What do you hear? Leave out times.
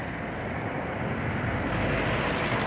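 Road vehicle passing.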